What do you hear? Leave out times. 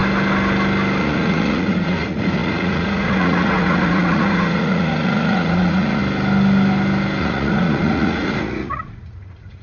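Two V8 pickup truck engines, a Ford against a Chevy, in a truck tug-of-war pull through open headers.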